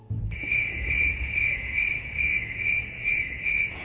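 Insect chirping: a steady high trill that pulses about two and a half times a second, starting suddenly about half a second in, over a low rumble.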